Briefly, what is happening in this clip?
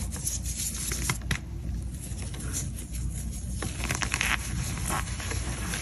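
Soft cornstarch chalk reforms crumbling and rubbing between fingers: faint powdery crunching with scattered fine crackles.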